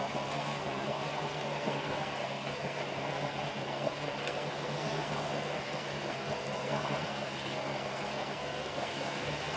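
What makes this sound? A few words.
engine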